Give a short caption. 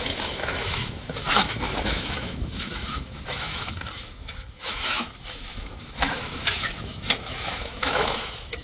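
Steel shovels scraping along the metal bed of a pickup truck and scooping loose sand and gravel, in a run of irregular scrapes and knocks.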